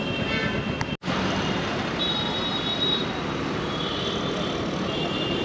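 Motorcycle ride in city traffic: steady wind and road rush over the Royal Enfield Meteor 350's single-cylinder engine, with high-pitched traffic horns sounding three times. The sound drops out for an instant about half a second in.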